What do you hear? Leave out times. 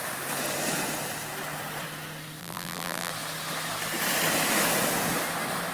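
Small sea waves washing up onto a beach.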